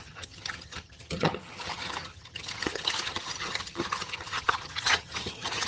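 Plastic courier mailer bag being cut open with scissors and torn apart by hand, the plastic crinkling and tearing in irregular crackles.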